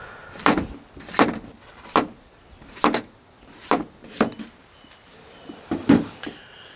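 Kitchen knife slicing peeled potatoes on a wooden chopping board: seven separate cuts, each ending in a sharp knock of the blade on the board, coming roughly one a second with a longer gap near the end.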